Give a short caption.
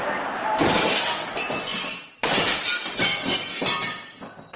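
A steady background murmur.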